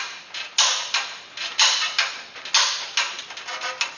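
Hand-lever ratcheting tube bender clicking as its handle is worked to bend half-inch steel conduit: sharp metallic clicks, mostly in pairs, about one pair a second.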